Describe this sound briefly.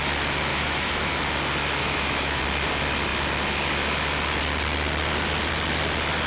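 Small RC airplane's electric motor and propeller running steadily in flight, heard from a camera on board as a loud, distorted rush of prop wash and wind with a faint steady whine.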